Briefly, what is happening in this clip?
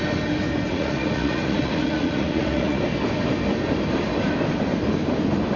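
Freight train's covered hopper cars rolling past at a steady pace: a continuous rumble of steel wheels on the rails, with a faint steady hum running under it.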